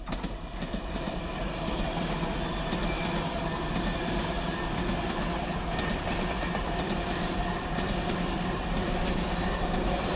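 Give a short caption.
A high-speed passenger train passing through a station at speed: a steady, loud rush of wheels on rail and moving air.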